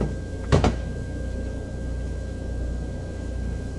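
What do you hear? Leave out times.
A few light clicks.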